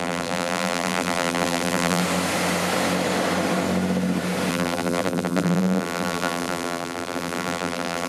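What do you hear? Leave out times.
A British Rail Class 165 diesel multiple unit pulling away and accelerating. Its engines grow steadily louder as it comes on.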